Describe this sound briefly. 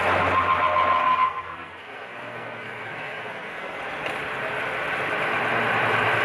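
Milling machine cutting ratchet teeth into forceps forgings under flowing coolant, a steady mechanical running noise.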